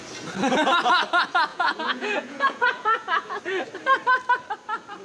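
Young men laughing hard: a long run of quick, high laughing bursts that starts about half a second in, with more than one voice at once.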